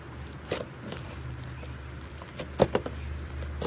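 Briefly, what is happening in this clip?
Hands squishing and poking slime, giving scattered soft clicks and pops.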